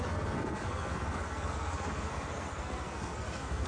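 Engine of a moving road vehicle running steadily, with wind noise on the microphone.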